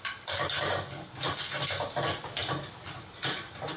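Irregular metallic clinks and knocks of a padded steel storage-rack arm and its bolt, lock washer and washer being fitted to a ceiling post by hand.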